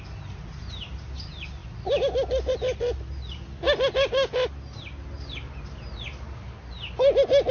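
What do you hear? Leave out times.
Collared dove cooing.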